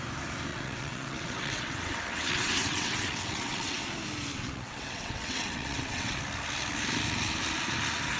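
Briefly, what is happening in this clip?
Loud exhaust of an intercity bus's diesel engine, heard from close behind as the bus drives on, its pitch rising and falling with the revs.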